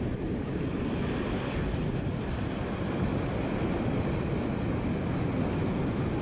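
Ocean surf breaking and washing around a person standing in the shallows, mixed with wind rumbling on the camera microphone: a steady, loud rush.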